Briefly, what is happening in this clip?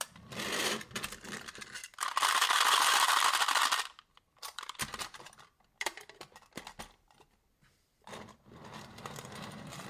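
Marbles clicking down a wooden slope.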